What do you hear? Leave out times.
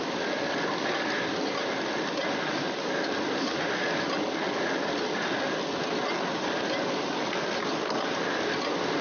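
Road bicycles labouring up a very steep grade at walking pace: a steady whir of chains and tyres on asphalt.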